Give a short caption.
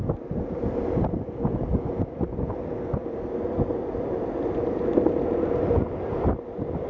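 Wind rushing over the microphone at speed, over the steady rumbling hum of longboard wheels rolling on asphalt.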